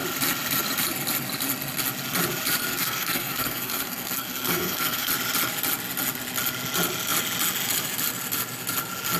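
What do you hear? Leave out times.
Antique English chiming clock movement running, a rapid, steady, even clicking that goes on throughout.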